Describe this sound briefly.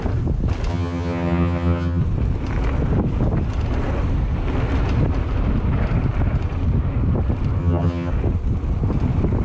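Wind buffeting the camera microphone and the roar of tyres on a dirt trail as a Ragley Big Al hardtail mountain bike descends at speed, with a steady scatter of small rattles and knocks from the bike over the bumps.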